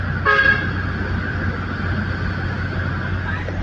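Caterpillar 320D excavator's diesel engine running steadily, with a brief horn toot about half a second in.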